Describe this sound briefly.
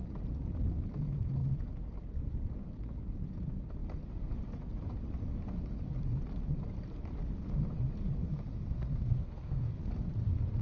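Wind buffeting the microphone of a camera mounted on a moving bike: a steady low rumble that flutters unevenly.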